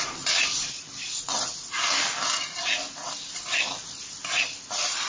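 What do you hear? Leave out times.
Metal spoon stirring chana dal as it dry-roasts in a metal kadai: repeated irregular scrapes of the spoon on the pan and the dry rattle of the lentils being turned over.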